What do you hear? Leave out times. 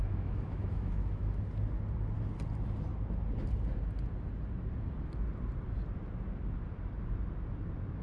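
A motor vehicle's engine running close by.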